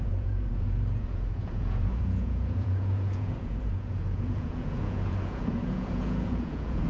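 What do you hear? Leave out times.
Engine of an off-road Toyota truck running on the trail, its note shifting up and down, with a few faint knocks.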